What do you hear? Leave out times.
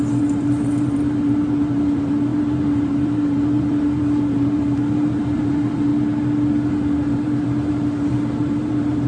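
Kitchen range hood fan running with a steady, loud hum.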